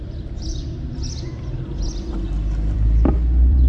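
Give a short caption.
Small birds chirping over and over in the background.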